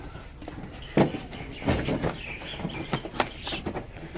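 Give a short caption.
A cardboard refrigerator carton and its plastic strapping being handled: scattered sharp knocks and taps on the cardboard.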